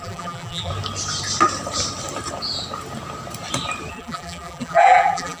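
A ladle stirring chicken curry in an aluminium rice cooker pot, with light scrapes and taps against the pot. There is one short loud sound about four and a half seconds in.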